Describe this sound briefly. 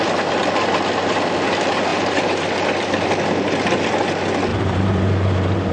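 Kubota DC-70 combine harvester running steadily, its engine and threshing machinery making a loud continuous mechanical noise.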